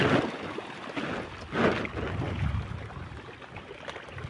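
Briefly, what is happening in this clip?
Pangasius catfish splashing and churning at the pond surface as they feed, in repeated bursts.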